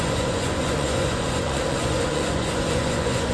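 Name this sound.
coffee roaster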